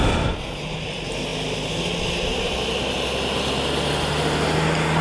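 A motor vehicle engine running steadily with a low drone, slowly growing louder, after a short rush of noise at the start.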